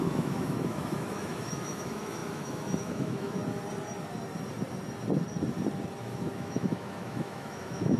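Roadside vehicle noise: engines running and rumbling, with a few thumps, the loudest about five seconds in and near the end.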